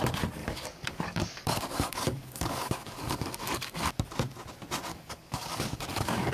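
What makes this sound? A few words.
handling noise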